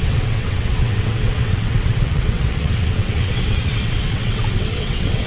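Outdoor background with a steady low rumble and two short high bird chirps about two seconds apart, then a sharp knock at the very end.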